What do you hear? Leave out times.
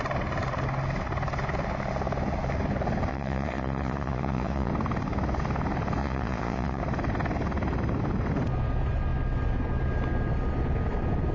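Eurocopter AS350 BA Ecureuil helicopter, its single turboshaft engine and rotor running steadily at a constant loud pitch.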